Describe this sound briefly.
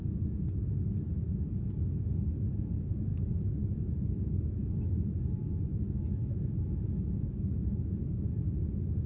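Steady low rumble of engine and airflow noise inside the cabin of a Boeing 787-9 airliner on final approach, heard from a window seat over the wing.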